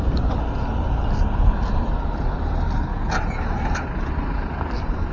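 Steady low rumble of road traffic, with a few sharp clicks, the loudest near the end.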